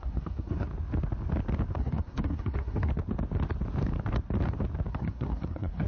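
Strong gusty wind buffeting the microphone: a heavy low rumble broken by frequent sharp gust hits.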